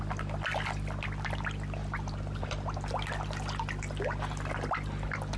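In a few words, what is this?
koi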